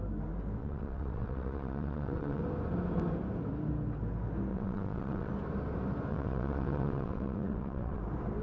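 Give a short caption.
The dashcam vehicle's own engine heard from inside the cab: a steady low idle.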